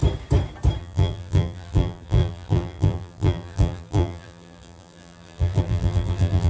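Peppercorns being pounded into cracked pepper: rhythmic heavy knocks, about three a second, pausing for about a second past the middle, then coming faster.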